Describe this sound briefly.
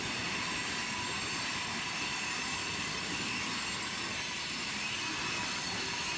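Freight train of tank cars and covered hoppers rolling past, with a steady rumble from the cars and steel wheels squealing on the curve in several thin, high tones.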